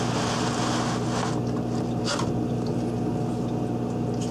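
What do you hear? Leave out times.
Handling noise from a handheld camera: a short rustle.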